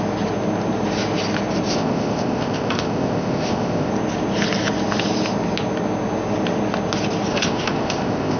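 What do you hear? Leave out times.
A sheet of paper being folded and creased by hand into an origami boat.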